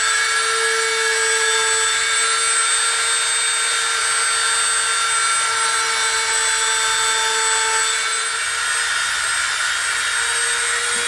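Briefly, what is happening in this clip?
Dremel rotary tool running at high speed, its bit grinding a trench into a foam dowel.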